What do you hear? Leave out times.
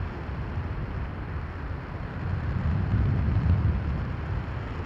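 RS-25 liquid-hydrogen/liquid-oxygen rocket engine firing steadily during a hot-fire test: a continuous rushing noise with a deep rumble underneath.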